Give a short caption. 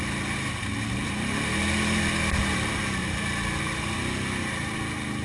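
Can-Am quad engine revving in repeated surges, the pitch rising and falling as the quad churns through a deep mud hole.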